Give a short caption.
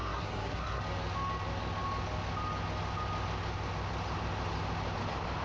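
Diesel railcar engine idling steadily.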